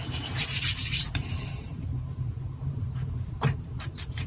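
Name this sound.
hand rubbing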